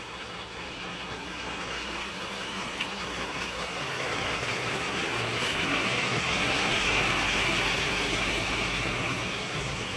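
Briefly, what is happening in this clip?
CAT M314 wheeled excavator's diesel engine idling steadily.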